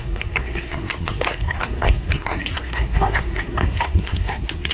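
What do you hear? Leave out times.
Kittens lapping milk from a metal bowl.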